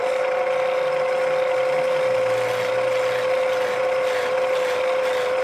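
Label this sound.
wood lathe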